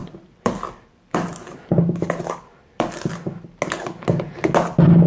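Foamy shaving-cream slime being squished and kneaded by hand in a stainless steel bowl: wet squelching with small pops, in four or five separate bursts. The slime is still under-activated and gooey, not yet ready.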